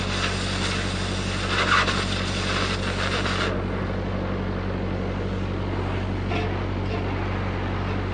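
Oxy-fuel cutting torch hissing as it cuts a saddle into used steel pipe, cutting off about three seconds in. Under it, the steady hum of the welding rig's engine runs throughout.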